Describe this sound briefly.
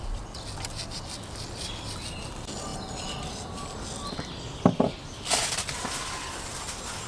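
A few sharp clicks and knocks over a steady, quiet outdoor background.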